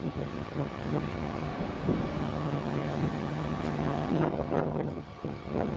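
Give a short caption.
Wind buffeting the microphone over a steady engine rumble.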